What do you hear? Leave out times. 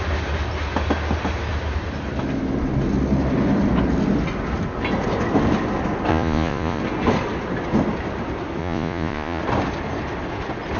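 Freight train passing.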